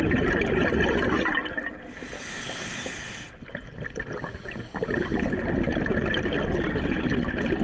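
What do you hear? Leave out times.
Scuba regulator breathing underwater.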